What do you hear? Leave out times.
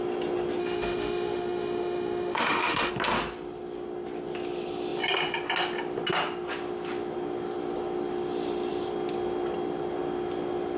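Chef's knife scoring a whole raw fish on a plastic cutting board: light repeated scraping and slicing strokes.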